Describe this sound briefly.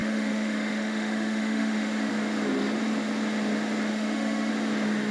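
Electric countertop blender running at full speed, blending milk and parsley into a cream.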